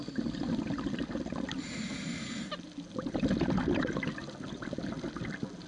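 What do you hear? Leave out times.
Scuba diver breathing through a regulator underwater.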